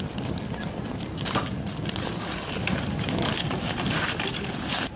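Open wood fire of dry bamboo and twigs crackling with many sharp pops as a goat's head is singed over it; the sound drops away suddenly near the end.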